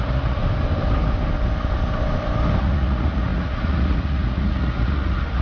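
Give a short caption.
BMW F800GS's 798 cc parallel-twin engine with its original exhaust, heard from the saddle while riding. The engine note rises and falls with the throttle.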